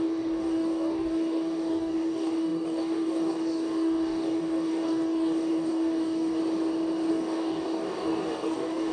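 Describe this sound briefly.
Boeing 747-400F freighter's four turbofan engines running at taxi power: a steady jet whine over a strong, even hum.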